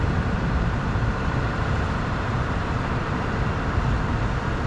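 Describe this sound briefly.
City street traffic with a steady engine drone.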